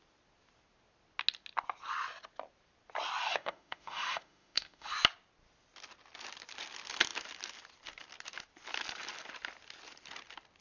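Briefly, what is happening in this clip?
Blocks of a Nina Ottosson Dog Brick plastic puzzle toy scraping along their tracks in irregular bursts, with sharp clicks and knocks, as a dog pushes them aside to get at hidden treats.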